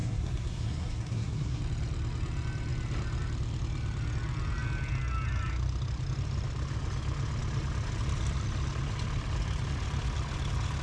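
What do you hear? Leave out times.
Vintage farm tractor engines running as tractors drive along a road.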